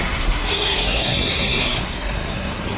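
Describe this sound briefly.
Car horns honking among a crowd's voices and vehicle noise.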